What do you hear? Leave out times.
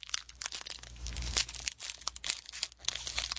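A Yu-Gi-Oh! booster pack wrapper being torn open and crinkled by hand.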